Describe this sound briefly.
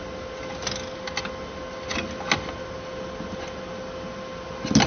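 Scattered light clicks and taps of hands handling plastic wire harness and ink tubing inside a printer's sheet-metal chassis.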